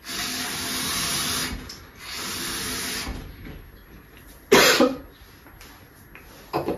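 A woman fake-coughing up blood: two long, harsh, rasping hacks in the first three seconds, then one sharp loud cough just before the middle, and two shorter coughs near the end.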